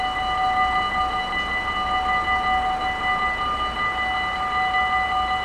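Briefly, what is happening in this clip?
Dutch automatic level-crossing warning bells ringing continuously while the crossing is active.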